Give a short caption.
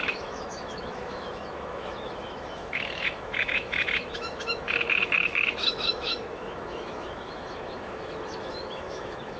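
Frogs calling in a chorus.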